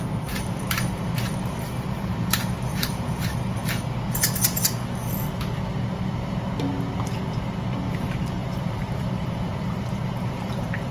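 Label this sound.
pepper grinder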